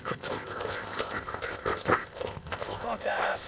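German shepherd lapping water from a collapsible bowl: a quick run of wet laps. A brief voice is heard near the end.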